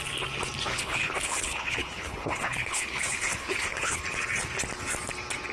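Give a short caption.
Close-up mouth sounds of ripe mango being eaten: wet chewing, smacking and sucking, heard as a dense run of small clicks and smacks.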